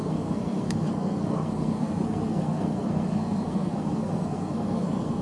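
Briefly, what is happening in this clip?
1988 International 8300 truck's diesel engine idling steadily.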